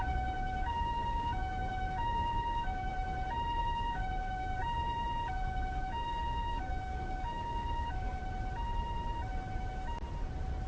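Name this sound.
ambulance siren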